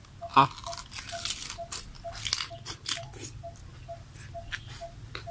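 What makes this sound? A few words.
chewing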